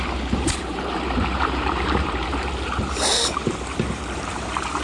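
Fishing kayak under way on calm water: a steady low rumble with a light hiss over it and scattered soft knocks, and a short hiss about three seconds in.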